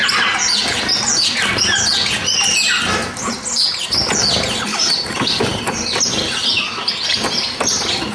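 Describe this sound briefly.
A flock of star finches chirping: many short, high, downward-sweeping calls overlapping.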